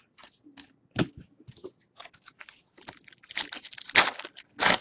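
Trading-card pack wrapper crinkling and cards being handled, a run of short crackles and clicks that is densest and loudest in the last two seconds.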